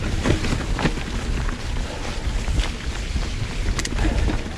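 Canyon Lux Trail full-suspension mountain bike rolling down a leaf-covered forest singletrack, its tyres running over leaves and hidden roots with a steady rumble of riding and wind noise on the camera's microphone. Several sharp knocks and rattles come from the bike as it hits roots.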